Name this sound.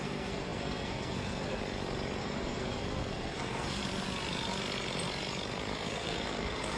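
chainsaw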